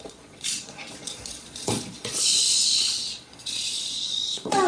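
Light clicks of plastic LEGO pieces being handled, then two hissing noises of about a second each, with a child's voice starting near the end.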